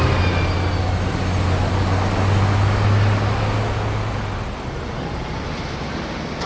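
City traffic with a double-decker sightseeing bus passing: its engine drones low and steady for a few seconds, then fades about two-thirds of the way in, leaving general traffic noise.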